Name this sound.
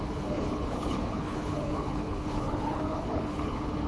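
motor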